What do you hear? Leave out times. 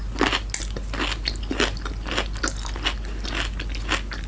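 Close-miked chewing of a bite of cheesy shrimp gratin.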